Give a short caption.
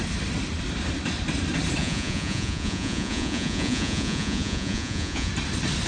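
A freight train of hopper cars rolling past, with a steady low rumble and the clickety-clack of wheels on the rails.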